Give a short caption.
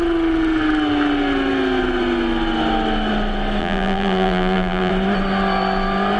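Suzuki sports bike's engine heard from on board at track speed.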